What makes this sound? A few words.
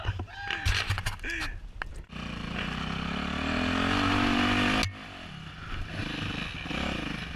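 dirt bike engine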